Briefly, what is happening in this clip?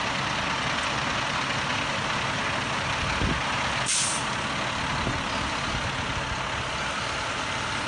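Steady low running of an idling truck engine, with faint voices in the background.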